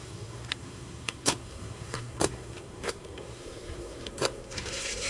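Handling noises in a car's back seat: about six sharp clicks and knocks spread over a few seconds, then a short rustle near the end.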